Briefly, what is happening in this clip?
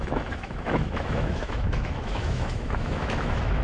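Wind buffeting the microphone as a downhill mountain bike runs a rough trail: a steady low rumble with frequent short clattering knocks from the bike.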